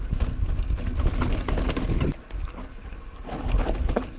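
Mountain bike running fast down a dirt trail: tyres crunching over dirt with a steady stream of clatters and knocks from the bike, under a heavy wind rumble on the camera microphone. It eases off briefly a little past halfway.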